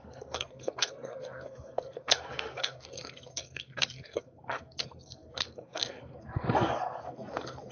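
Close-miked eating by hand: a person chewing a mouthful of rice and curry, with many quick wet mouth clicks and crunches. There is a longer, louder mouth sound about six and a half seconds in.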